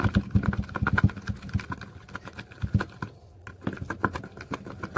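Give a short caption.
Wooden craft stick stirring slime mixture in a plastic tub: a quick, uneven run of clicks, taps and scrapes against the tub's sides.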